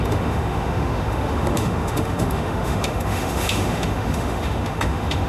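A few light, separate metal clicks and clinks as a C-clamp and a square steel tube are set against a rusty brake caliper, over a steady background noise.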